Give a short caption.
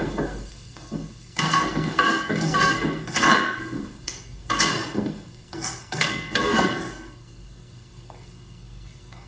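Metal spatula scraping and knocking against a wok while stir-fried pickled mustard greens are scooped out into a bowl.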